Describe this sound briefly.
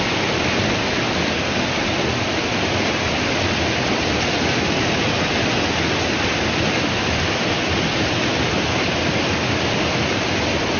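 Heavy rain falling steadily, a dense even hiss.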